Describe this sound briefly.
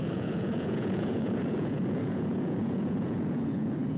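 Turboprop engines and propellers of a C-130 Hercules running at high power as it moves across snow.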